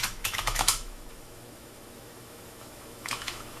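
Computer keyboard keys tapped in a quick run for about a second, then a couple more taps near the end, as a password is typed in at a terminal.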